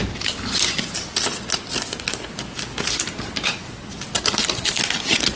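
2021 Bowman Draft trading cards handled by hand, flipped and slid against one another: faint, irregular clicks and rustles, with a quick run of them near the end.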